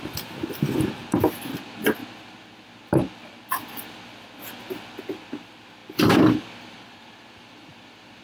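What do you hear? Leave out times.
Sealed cardboard trading-card hobby boxes being pulled out of a cardboard shipping case and set down on a table: a string of irregular knocks, taps and rustles.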